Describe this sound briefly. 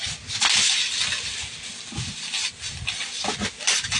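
Black plastic bubble-wrap packaging being torn open and crinkled by hand, in three short bursts of rustling.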